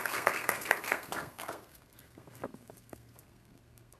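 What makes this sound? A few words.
applause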